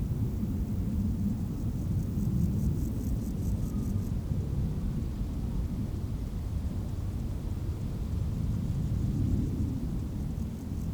berlin, kölner damm: brachland - borderline: fallow land
crickets in the formely "cord of death" of the berlin wall
borderline: august 3, 2011
Berlin, Germany, 3 August 2011, 18:35